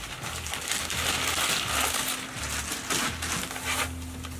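Clear plastic bag crinkling and rustling as a handbag is pulled out of it, loudest in the first two seconds or so and dying down after.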